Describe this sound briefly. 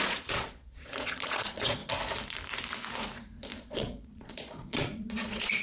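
Crunchy slime stirred with a spatula in a bowl gives a few scattered sticky clicks.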